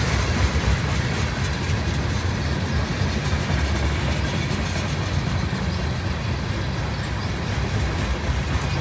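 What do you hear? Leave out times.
Loaded freight tank cars rolling past on jointed track: a steady rumble of steel wheels on rail with clatter.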